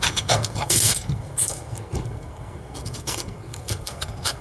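A kitchen knife cutting slices off a peeled green plantain held in the hand: a scattering of short cutting clicks and scrapes, with one louder click about a second in.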